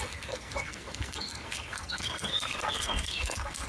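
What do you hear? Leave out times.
Paws and boots crunching on a gravel track as several dogs trot and a person walks: faint, irregular crunching clicks.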